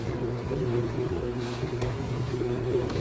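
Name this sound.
machine hum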